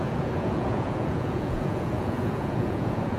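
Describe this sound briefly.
Ocean surf breaking and washing onto a sandy beach: a steady low rush of waves with no separate crashes standing out.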